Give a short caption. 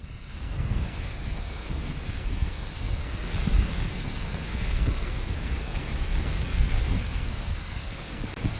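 Octopus and yardlong beans sizzling in hot oil in a wok.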